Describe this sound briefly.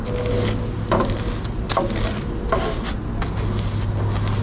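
A spatula tapping and scraping against a nonstick frying pan as bread toasts in it.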